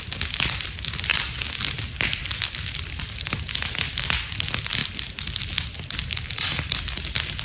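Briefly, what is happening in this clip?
Wood campfire crackling and popping irregularly, with several sharper pops standing out.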